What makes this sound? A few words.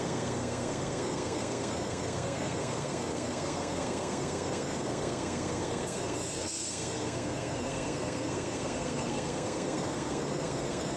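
metro train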